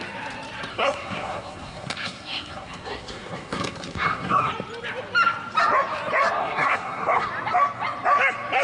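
Border collie barking in short excited bursts as it runs an agility course, most rapidly over the last few seconds, mixed with the handler's shouted commands.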